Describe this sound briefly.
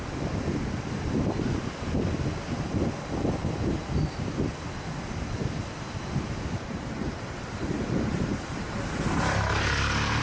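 Wind buffeting a handheld camera's microphone in uneven low gusts over city street noise.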